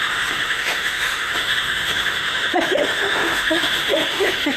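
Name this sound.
frogs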